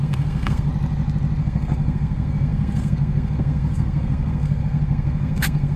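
Motorcycle engine idling steadily with an even, rapid low pulse, stopped at traffic lights. A single sharp click about five and a half seconds in.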